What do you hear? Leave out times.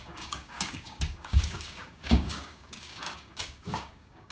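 Two puppies play-fighting on a hardwood floor: short barks and vocal bursts over scuffling, with claws and paws clattering on the wood.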